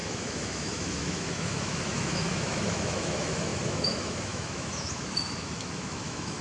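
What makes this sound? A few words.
traffic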